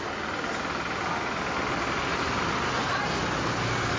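A motor vehicle's engine running with a steady low hum that grows louder in the second half, amid street noise and voices.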